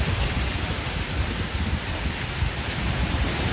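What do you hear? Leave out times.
Ocean surf washing and churning against a rock and concrete breakwater, with wind buffeting the microphone.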